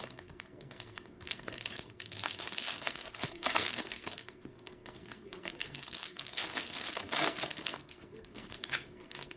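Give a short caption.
Foil trading-card pack wrappers crinkling and tearing as packs are ripped open and handled by hand, in irregular bursts.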